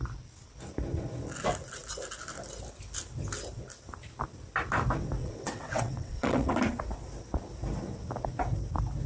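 Soft, scattered clicks and rustles of plastic food containers and lids being handled as ingredients are added to a glass mixing bowl.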